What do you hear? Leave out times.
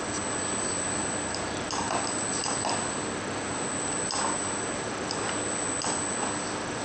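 Scattered single clicks of a computer mouse, about a dozen spread irregularly.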